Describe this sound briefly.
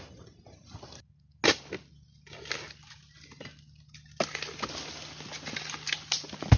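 Dry oil palm fronds rustling and crackling in irregular bursts while they are cut and pulled with a long harvesting pole.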